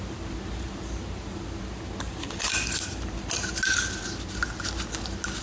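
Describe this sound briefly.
Small scissors snipping at plastic lip-balm tubes, among scattered clicks and taps of plastic being handled.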